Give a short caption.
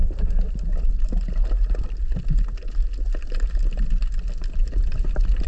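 Water sloshing and gurgling around a camera held underwater by a snorkeller, over a steady low rumble, with scattered small clicks.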